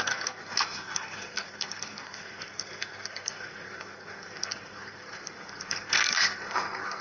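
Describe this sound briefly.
Glass marbles running through a plastic marble-run track: a faint steady rolling as they circle the funnels, broken by sharp clacks and clatters as they drop through the tubes and strike the plastic.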